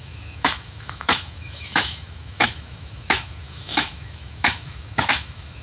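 A hoe blade striking hard, dry ground in a steady rhythm, eleven sharp strikes at about three every two seconds. A steady high shrill of insects runs underneath.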